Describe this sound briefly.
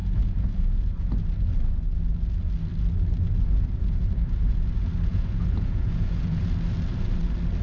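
Steady low rumble of a car's engine and tyres on a rain-soaked road, heard from inside the cabin, with a fainter hiss of water from the wet road over it.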